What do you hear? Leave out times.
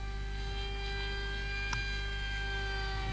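Whine of a small electric RC jet's brushless motor and propeller in flight (a Don's Wicked 3000 kV motor driving an APC 4.1x4.1 prop). The pitch drifts slowly up and down as the plane passes, over a steady low hum.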